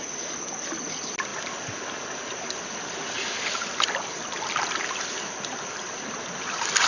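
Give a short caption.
Shallow river water running steadily, with hands scooping and piling wet river gravel and stones.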